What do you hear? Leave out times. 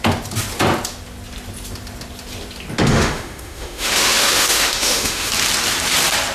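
Refrigerator door opened and groceries put on its shelves with a few light knocks.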